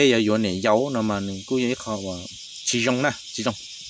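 A man talking in bursts over a steady, high-pitched chirring of crickets.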